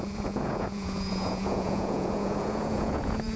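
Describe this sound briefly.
TBS Discovery quadcopter's electric motors and propellers buzzing steadily in flight.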